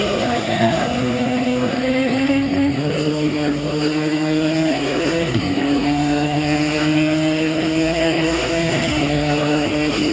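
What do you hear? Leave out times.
Ginetta G50 race car's V6 engine heard from inside the car, pulling hard through the gears.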